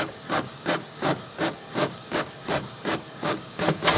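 Inkjet printer's print-head carriage shuttling back and forth: an even run of short swishing strokes, nearly three a second, that crowd together near the end. A low steady tone comes in just before the end.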